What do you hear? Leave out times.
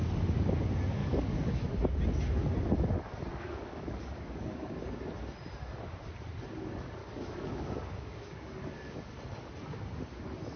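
Street traffic.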